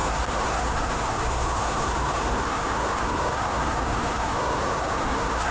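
Steady faint hiss with a low hum: room tone. A faint thin high sound comes in about a second in and fades out by two and a half seconds.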